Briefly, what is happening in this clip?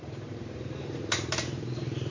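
A steady low motor hum.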